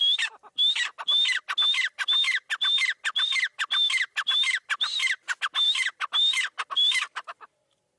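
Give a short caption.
Grey francolin calling.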